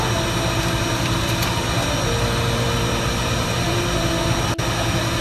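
Steady fan-like whirring hiss with a faint hum, with a brief click right at the start.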